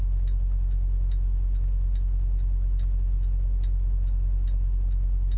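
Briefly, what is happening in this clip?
Semi truck's diesel engine idling, heard from inside the cab as a steady low rumble.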